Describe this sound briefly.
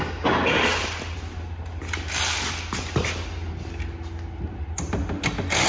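Hand-held power drill running in bursts as the snowmobile's rear bumper is fastened back onto the tunnel: several short runs.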